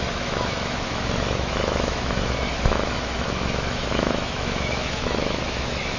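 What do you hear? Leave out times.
Young kitten purring steadily while suckling on a fleece blanket.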